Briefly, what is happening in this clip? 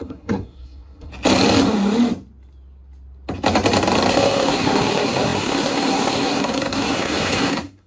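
Cordless drill driving screws into wood.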